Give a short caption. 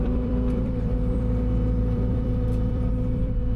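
CAT 305 mini excavator's diesel engine running steadily at working speed while it moves rock.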